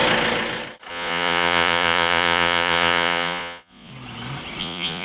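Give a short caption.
Vehicle engine and road noise, in several short clips with brief drops to silence between them.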